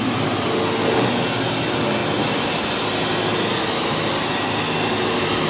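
Upright vacuum cleaner running steadily as it is pushed over carpet.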